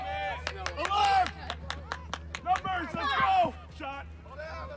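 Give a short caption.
Players and sideline spectators shouting during youth lacrosse play, high-pitched voices calling out in overlapping bursts.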